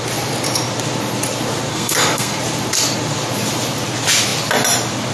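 Metal bicycle fork parts being handled, giving light metallic clicks and clinks: about five short taps in the second half, the last two close together, over a steady low hum.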